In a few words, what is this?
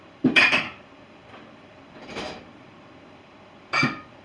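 dishes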